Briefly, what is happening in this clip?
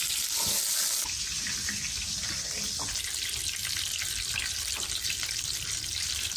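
Potato fries deep-frying in hot oil.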